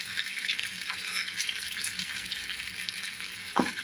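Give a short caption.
Egg and tofu fritters frying in bubbling oil: a steady sizzling crackle.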